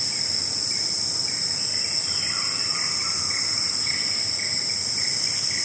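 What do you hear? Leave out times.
A steady, high-pitched drone of forest insects that never lets up, with a faint pulsing insect chirr beneath it and scattered faint bird calls.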